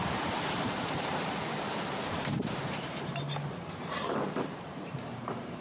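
Knife cutting a raw plucked duck on a stone slab: a few brief knocks and clicks of blade and carcass handling, the loudest about two seconds in, over a steady hiss.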